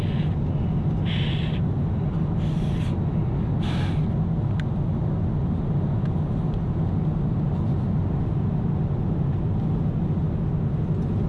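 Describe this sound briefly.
Steady low drone of a jet airliner cabin in flight.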